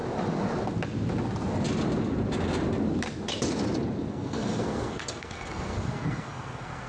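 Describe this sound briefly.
Kick scooter wheels rolling on concrete skatepark ramps, with several sharp clacks of the scooter landing or striking the concrete.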